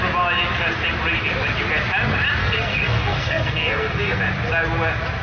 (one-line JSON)
{"title": "Castle Donington, UK - British Motorcycle Grand Prix 2002 ... 125 ...", "date": "2002-07-14 09:00:00", "description": "125cc motorcycle warm up ... Starkeys ... Donington Park ... warm up and all associated noise ... Sony ECM 959 one point stereo mic to Sony Minidisk ...", "latitude": "52.83", "longitude": "-1.37", "altitude": "81", "timezone": "Europe/Berlin"}